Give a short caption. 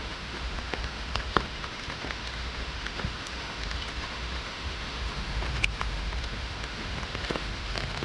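Steady rain falling on forest leaves and a stream's surface.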